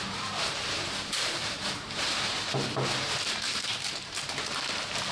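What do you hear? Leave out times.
Dry bulgur poured from a glass measuring cup into a plastic bowl, a steady rush of grains rattling onto the plastic.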